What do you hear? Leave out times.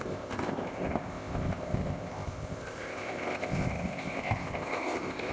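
Penny board wheels rolling over asphalt: a steady rolling rumble with a click or knock now and then as the wheels cross cracks.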